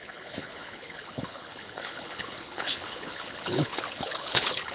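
Small forest stream trickling over rocks, a steady hiss of running water. Scattered short knocks and rustles of footsteps and brushing through bamboo leaves grow louder near the end.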